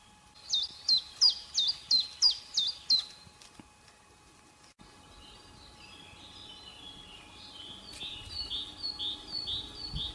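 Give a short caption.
Small songbirds singing outdoors.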